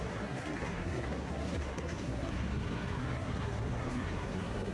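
City street traffic: passing vehicles, including a minibus taxi going by close, with a steady low engine hum and tyre and road noise.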